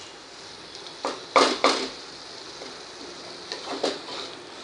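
Wooden spatula scraping and knocking against a black kadhai while stirring a sticky coconut and jaggery filling: about five separate strokes, the loudest about one and a half seconds in.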